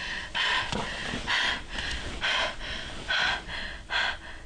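A young woman breathing fast and heavily, gasping in and out about twice a second.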